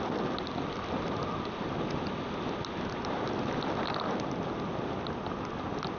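Steady rushing noise of rain and wind on a camera riding down a wet road on a bicycle, with a low rumble underneath and raindrops ticking against the camera. A louder clatter comes about three and a half seconds in.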